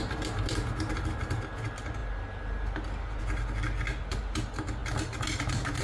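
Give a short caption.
Hand work on a metal detector's casing during repair: irregular small clicks, taps and scraping over a low rumble.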